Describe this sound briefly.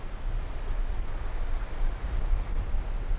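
Small sea waves breaking and washing up on a sandy beach.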